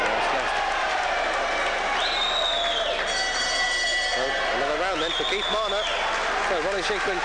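Boxing hall crowd shouting and whistling during an exchange of punches. About three seconds in, a bell rings for about a second to end the round, then the shouting carries on.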